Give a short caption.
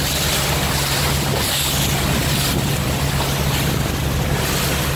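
Water bus engine running steadily underway, a constant low drone, with water rushing past the hull and wind gusting on the microphone.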